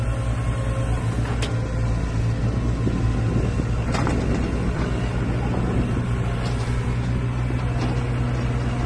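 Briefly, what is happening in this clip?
Excavator's diesel engine running steadily with a deep, even drone.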